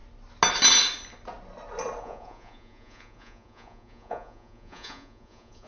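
Metal kitchenware handled while stuffing is spooned out: one loud, ringing metal clank about half a second in, then a few lighter clinks and scrapes.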